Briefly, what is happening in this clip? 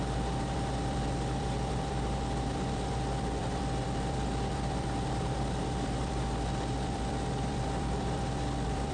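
Light aircraft's engine and propeller running steadily in flight, heard loud from inside the cockpit.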